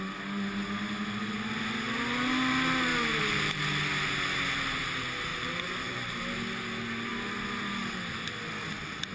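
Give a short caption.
Snowmobile engine running while the sled rides along a snow trail, its pitch rising and falling several times as the throttle is opened and eased, over a steady hiss.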